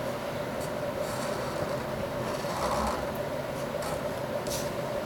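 Felt-tip marker drawing on paper: a series of short, faint scratchy strokes, over a steady faint hum.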